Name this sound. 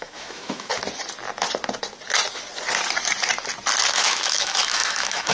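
plastic bag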